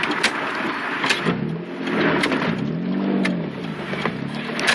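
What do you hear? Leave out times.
The twin-turbo 3.0 L V6 of a 1993 Mitsubishi 3000GT VR-4, heard from inside the cabin while driving. Its revs rise and fall several times over road noise, with scattered sharp clicks.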